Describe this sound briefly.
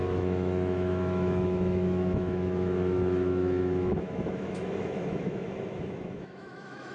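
Cruise ship's horn (Mein Schiff 6) sounding several long, deep blasts as a departure signal on leaving port.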